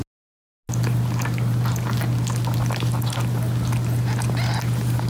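Calico mother cat licking and chewing at her newborn kitten just after its birth: irregular wet clicks and smacks that start after a brief break in the sound about half a second in. A steady low hum runs underneath.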